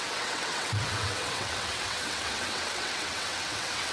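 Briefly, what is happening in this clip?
Steady, even rush of running water.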